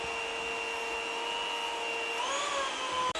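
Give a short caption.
Electric hand mixer running steadily with a motor whine as its beaters whip cream and cooked custard together.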